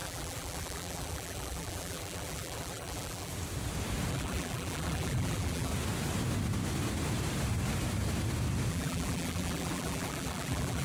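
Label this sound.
thunderstorm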